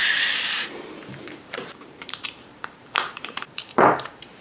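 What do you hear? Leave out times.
Hands handling thin plastic candy-kit mould trays and packets.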